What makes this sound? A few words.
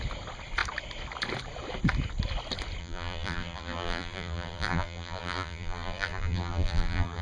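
paddle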